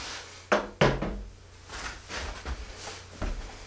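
Handling noise from a camera on a tripod being adjusted: two sharp knocks close together about a second in, then softer bumps and low rumbling.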